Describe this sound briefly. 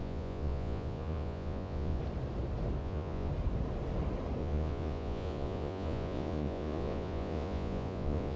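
Rough inlet surf: waves breaking and churning, with strong wind rumbling on the microphone.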